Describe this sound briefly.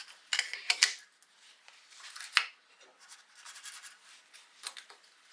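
Handling sounds: a string of light clicks and knocks as a wood piece and a skate-wheel hold-down jig are set against the fence on the metal table-saw top, with the saw not running.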